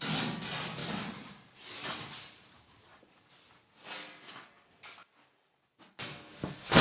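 A large thin steel sheet being handled and flexed, with scraping and wobbling, then set down flat on a workbench with a sudden loud crash near the end.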